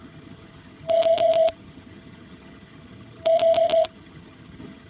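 SENA SC1 helmet headset beeping through its speaker: two short trains of about four quick beeps each, a couple of seconds apart. This is the headset in selective pairing mode, waiting to connect.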